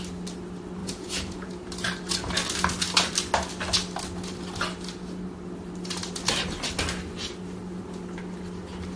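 Sharp clicks and taps in quick clusters as a corgi puppy plays with a small gourd on a wooden floor, pushing it across the boards. A steady low hum runs underneath.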